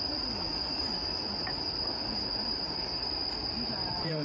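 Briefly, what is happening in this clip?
Crickets trilling in a steady, unbroken high-pitched chorus.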